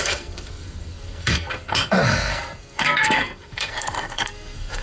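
A string of sharp metal clanks and clinks, with one short falling scrape in the middle, as a steel floor jack is handled and set in place under the front suspension.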